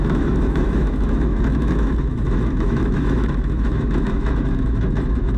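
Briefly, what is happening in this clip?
Camaro race car's engine and exhaust heard from inside the stripped, caged cabin at full throttle. The pitch climbs in several rising steps as it accelerates through the gears to nearly 100 mph.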